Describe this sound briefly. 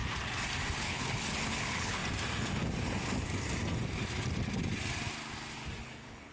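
Small engine of a Rokon Trail-Breaker two-wheel-drive motorbike running as it rides through the field.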